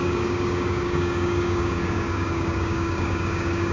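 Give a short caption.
Diesel engines of a Komatsu PC200 excavator and a dump truck running at a construction site.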